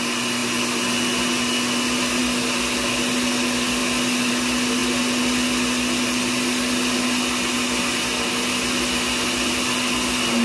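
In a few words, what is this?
blender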